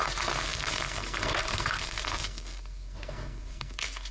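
WOD Nation gym chalk, crushed into powder and small lumps, being squeezed and crumbled in the hands: dense crunching that thins out about halfway, then a couple of sharp crackles near the end.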